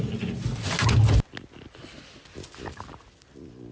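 French bulldog snorting and grunting, loudest about a second in, then cut off sharply. After that come fainter short snorts and the scrape of its paws digging in sand and gravel.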